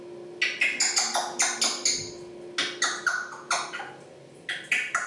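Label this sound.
parrot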